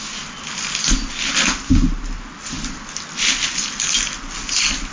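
Fingers peeling the shell off a hard-boiled egg: small irregular crackles and ticks of breaking shell, with a few soft knocks from handling, the loudest about two seconds in.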